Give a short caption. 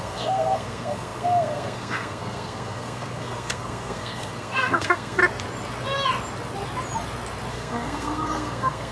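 A flock of domestic hens clucking softly and on and off.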